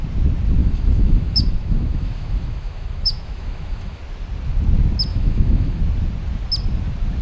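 Columbian ground squirrel calling: four short, sharp, very high chirps, each with a quick downward flick, spaced about one and a half to two seconds apart, over a low steady rumble.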